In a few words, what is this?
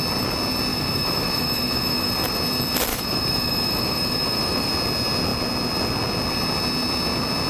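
model airplane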